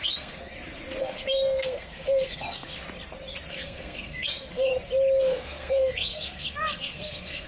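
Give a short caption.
Several birds calling.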